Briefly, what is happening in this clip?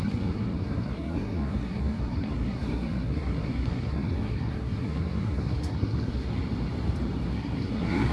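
Shinkansen bullet train running at high speed, heard from inside the passenger car: a loud, steady rumble of wheels, track and air.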